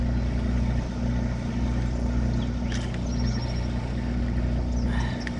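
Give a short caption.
Steady low motor hum, with a few sharp clicks and light rattles from handling tackle and a crappie being unhooked by hand.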